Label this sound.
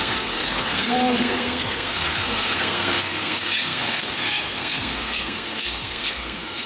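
cow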